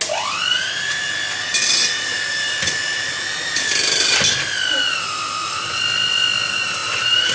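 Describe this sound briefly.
Electric mixer beating butter.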